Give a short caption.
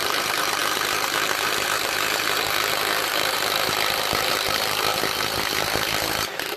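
Bauer 20V cordless compact impact driver hammering a deck screw into wood without a pilot hole.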